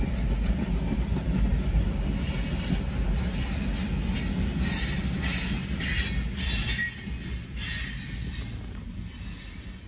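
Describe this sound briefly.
Freight train cars rolling past a grade crossing with a heavy low rumble.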